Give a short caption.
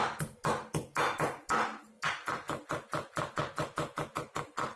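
Kitchen knife mincing peeled garlic on a wooden cutting board.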